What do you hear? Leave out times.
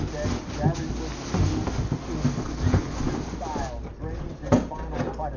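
Plastic wrapping crinkling and rustling steadily as a full-size football helmet is pulled from its box and unwrapped.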